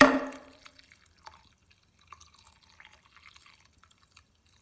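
A single loud, sharp ringing knock just after the start, then a thin stream of hot water poured from a gooseneck kettle into a ceramic matcha bowl, heard as faint trickling and dripping.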